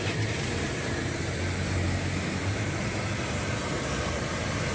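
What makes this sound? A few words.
street traffic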